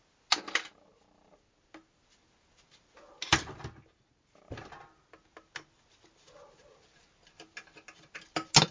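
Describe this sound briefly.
Metal tools and parts clicking, scraping and clinking on the alloy casing of an NSU Max 250 engine being taken apart by hand. The clicks are irregular.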